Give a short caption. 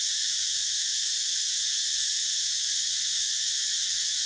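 A steady, high-pitched chorus of insects droning without a break.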